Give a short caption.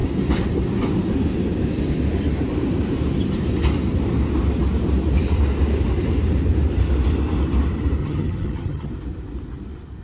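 Freight train tank cars rolling past a grade crossing: a steady rumble of steel wheels on rail.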